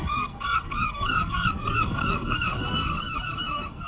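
A flock of geese honking, many short calls overlapping several times a second, over a low background rumble.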